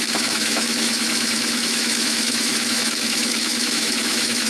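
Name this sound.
model locomotive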